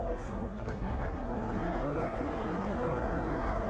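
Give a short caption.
Skateboard wheels rolling on a smooth hard hallway floor: a steady rumble with a low hum, broken by a few sharp clacks of the board.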